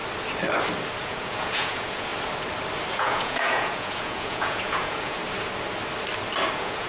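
Graphite pencil sketching on paper: short, separate scratching strokes, the firmest one about halfway through.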